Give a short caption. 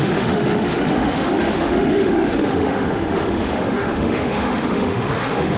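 Military helicopter flying low past, its rotor and turbine engines making a steady, loud noise.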